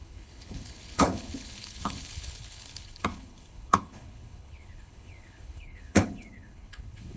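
Cleaver chopping diced potato on a thick wooden chopping block: about six single, spaced knocks of the blade on the wood, the loudest about five and a half seconds in.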